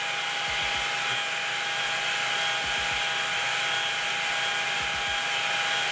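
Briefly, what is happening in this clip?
Handheld hair dryer running steadily, a constant whine over the rush of air, drying a layer of freeze spray on wig lace.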